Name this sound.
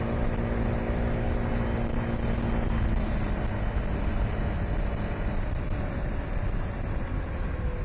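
scooter engine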